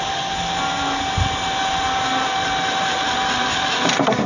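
Cordless drill running steadily, driving a screw into PVC pipe; it stops about four seconds in, followed by a few sharp knocks.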